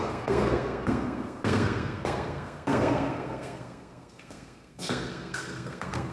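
Footsteps climbing hard stairs in sandals: a steady run of sharp steps about 0.6 seconds apart, each ringing on in the echoing stairwell. Lighter clicks and taps follow in the last few seconds.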